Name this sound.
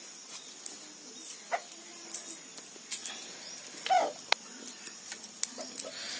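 chicken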